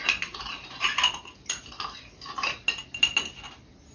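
Spoon stirring sand and water in a glass tumbler, clinking over and over against the glass, the stirring stops near the end.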